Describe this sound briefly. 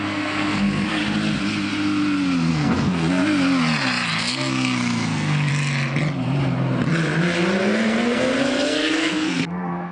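Porsche 911 air-cooled flat-six rally engines at full throttle, the revs climbing steeply and dropping back again and again through gearchanges and braking as the cars come through the bends.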